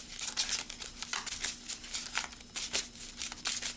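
A deck of tarot cards being shuffled by hand: a quick, irregular run of soft card slaps and clicks.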